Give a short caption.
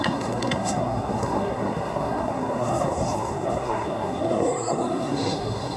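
Outdoor lakeside ambience.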